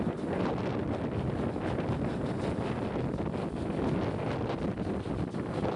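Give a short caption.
Heavy wind buffeting the microphone held out of a moving train's carriage window, over the train's running noise.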